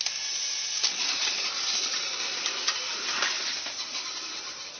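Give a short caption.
A battery-powered Plarail toy train running on plastic track.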